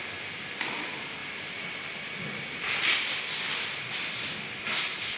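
Steady hissing noise, with short, louder noisy bursts about one, three and five seconds in.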